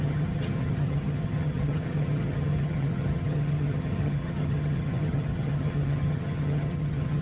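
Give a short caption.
Cabin noise of a Boeing 787-8 taxiing, heard from a seat over the wing: its Rolls-Royce Trent 1000 engines at idle and the cabin air make a steady low hum with several steady tones above it.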